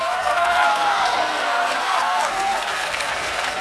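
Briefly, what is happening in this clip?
Studio audience applauding.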